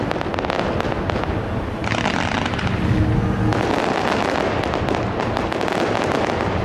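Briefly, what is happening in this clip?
Fireworks display going off in a continuous barrage: many sharp bangs and cracks one after another over a constant rumbling hiss of launches and bursts.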